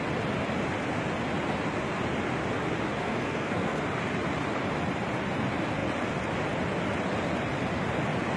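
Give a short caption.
Steady rushing of a river in flood, fast muddy floodwater pouring past in a strong current.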